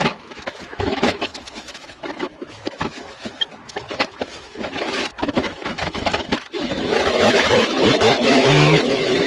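Irregular rustling and crunching of footsteps and vegetation being pushed through and handled, thicker in the second half, with a few short low tones near the end.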